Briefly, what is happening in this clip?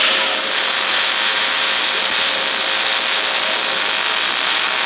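Electric arc welding on steel.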